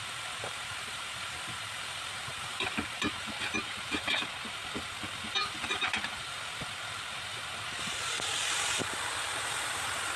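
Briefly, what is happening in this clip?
Potato strips deep-frying in sunflower oil: a steady faint sizzle with clusters of sharp pops and crackles several times.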